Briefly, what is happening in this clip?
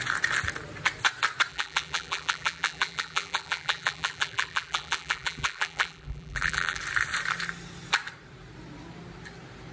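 Candy-coated chocolates rattling in a small plastic cup as it is shaken back and forth.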